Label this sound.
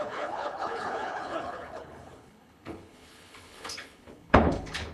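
door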